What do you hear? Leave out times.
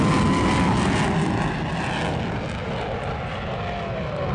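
F-35B Lightning II jet taking off and climbing away in afterburner.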